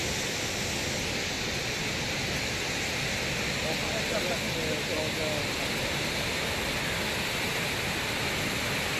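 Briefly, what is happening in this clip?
Steady rushing noise of Niagara Falls' water, continuous and unbroken, with people's voices faintly in the background.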